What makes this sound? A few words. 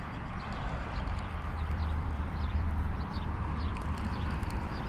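wind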